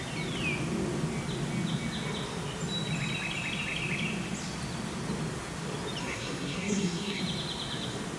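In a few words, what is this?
bird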